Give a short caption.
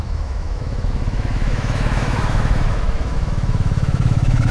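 Royal Enfield Classic 350's single-cylinder engine running steadily while riding.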